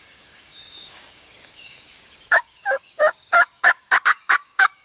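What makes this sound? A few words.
turkey, shotgun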